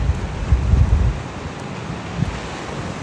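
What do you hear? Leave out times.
Surf washing on a beach under a steady rush of wind.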